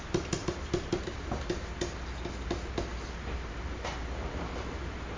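Stylus tapping and scratching lightly on a tablet screen as a word is handwritten: quick faint taps several times a second for about three seconds, then a single click about three and a half seconds in, over a steady low hum.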